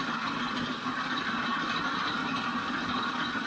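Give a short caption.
Grain auger running while soybeans pour from a gravity wagon into its hopper: a steady mechanical rattle and rush that slowly grows quieter.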